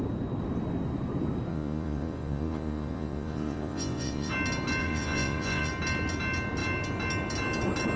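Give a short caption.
Train horns.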